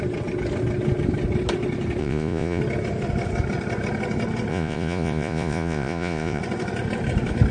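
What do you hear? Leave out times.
Boat engine idling steadily, a low even hum, with a couple of short knocks.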